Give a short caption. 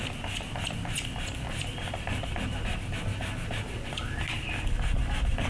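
Cloth-wrapped pad rubbing and scraping over plastic polarizer film as it is pressed onto an LCD panel, with runs of quick light ticks and crackles now and then.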